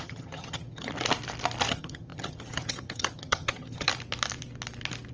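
Shiny foil wrapper of an O-Pee-Chee Platinum hockey card pack crinkling and tearing as it is peeled open by hand, in many quick, irregular crackles.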